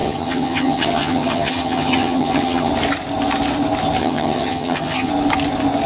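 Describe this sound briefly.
Stand mixer running steadily with a steady hum, its dough hook kneading brioche dough in a steel bowl, with a few small knocks.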